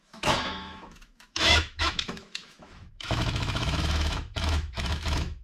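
Cordless drill driving screws through a sheet-metal vent plate into a wooden wall, in several short runs and one longer run of about two seconds past the middle.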